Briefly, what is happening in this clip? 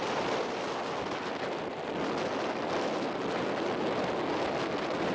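Wind blowing across the microphone: a loud, steady rushing noise.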